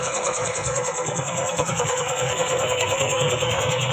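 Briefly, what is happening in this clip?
Workshop piston air compressor running steadily.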